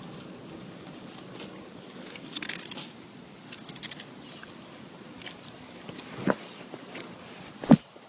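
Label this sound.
rooster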